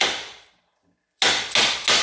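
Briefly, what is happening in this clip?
Rubber mallet tapping a new bearing insert into a steel flange bearing housing to seat it: a quick run of about seven blows, a short pause.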